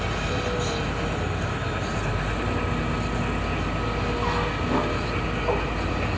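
Hydraulic excavator's diesel engine running steadily under working load while the machine digs and dumps spoil, with a thin steady whine over the low drone and a few light knocks about four and a half and five and a half seconds in.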